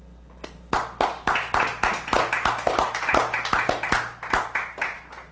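Small audience applauding, starting about half a second in and dying away near the end, with separate claps heard.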